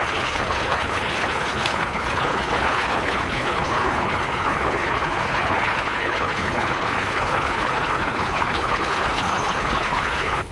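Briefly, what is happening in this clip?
Steady hiss of heavy rain and traffic on wet city streets, with a few faint ticks.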